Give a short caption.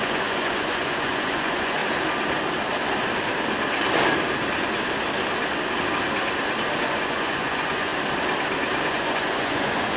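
Steady noise of factory production machinery running, an even hiss-and-hum with no clear rhythm.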